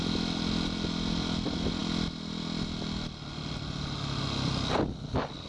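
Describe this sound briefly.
Honda CRF250X enduro bike's single-cylinder four-stroke engine running at road speed under the rider, its note stepping up and down several times with the throttle.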